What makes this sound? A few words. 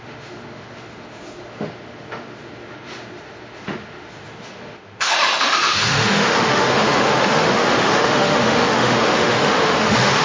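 car engine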